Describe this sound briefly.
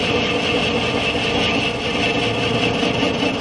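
Haas TL-2 CNC lathe spindle running with the workpiece spinning as the lathe bores out a welded-in repair ring in a hydraulic swivel housing: a steady machine whine with cutting noise.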